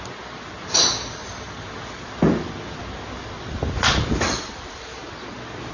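Golf clubs striking balls at a driving range: a sharp crack about a second in, a duller thump at about two and a half seconds, and the loudest, an iron hitting the ball at about four seconds, with a short rattle after it.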